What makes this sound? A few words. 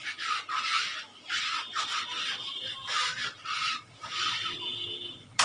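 whiteboard eraser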